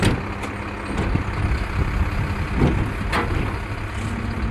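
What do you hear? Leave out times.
Mack LEU613 garbage truck's diesel engine running while its Bridgeport Ranger automated side-loader arm grabs, lifts and shakes out a plastic wheeled trash cart, with repeated clanks and bangs of the cart against the hopper. The truck moves up to the next cart with air-brake hisses.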